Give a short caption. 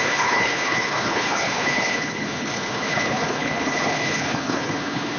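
Electric drive motors and gearing of 1/6-scale RC Jeep Wrangler crawlers whining as they climb. The pitch rises and falls in slow swells as the throttle is worked, over a steady high tone.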